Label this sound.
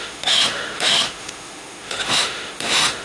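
metal file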